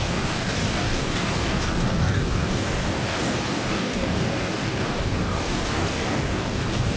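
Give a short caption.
Hurricane-force wind in a hurricane's back eyewall: a loud, steady rush that swells and eases in gusts and buffets the microphone.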